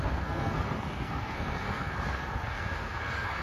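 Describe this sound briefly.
John Deere X9 combine harvesting barley and Case IH Quadtrac 620 tractors pulling grain carts alongside, a steady machinery drone mixed with wind buffeting the microphone.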